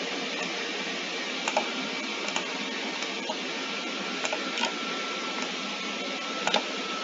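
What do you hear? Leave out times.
Steady machine hum and hiss, typical of computer noise picked up by the recording microphone, with a thin whine that sets in early and fades out later after drifting slightly lower. Scattered sharp clicks, likely mouse clicks, punctuate it.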